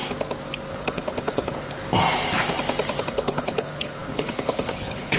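Flour being scooped from a bowl and tipped into a plastic bowl on a kitchen scale: three short soft whooshes as the flour pours, with runs of light quick clicks in between.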